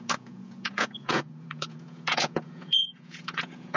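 Thin Bible pages being turned, a string of short papery rustles and flicks, with a brief high squeak about three seconds in. A steady low hum runs underneath.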